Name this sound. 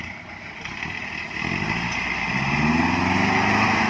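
jeep engine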